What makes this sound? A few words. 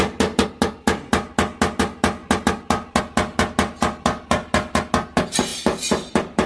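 tapping tool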